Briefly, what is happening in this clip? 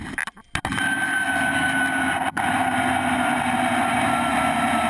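Steel zipline cable whirring and humming as a rider's pulley trolley runs along it, loud and steady.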